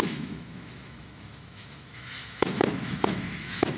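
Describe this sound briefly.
Aerial firework shells bursting: a few separate booms.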